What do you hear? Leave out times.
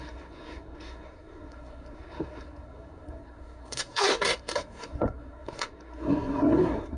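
Short pieces of tape being torn and pressed onto plastic wrap.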